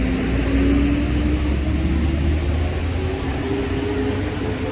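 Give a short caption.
Road vehicle engine running under acceleration: a steady low rumble with an engine note rising slowly and evenly in pitch.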